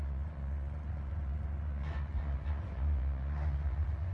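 Tugboat's Mitsubishi 10DC11 marine diesel main engine running with a deep, steady drone, growing slightly louder about three seconds in.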